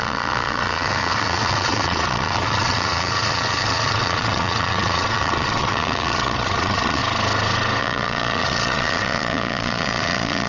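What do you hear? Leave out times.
Carlton SP4012 stump grinder running steadily at working speed, its engine under load while the cutter wheel grinds into a stump.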